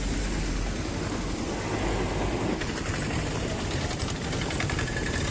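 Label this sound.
traffic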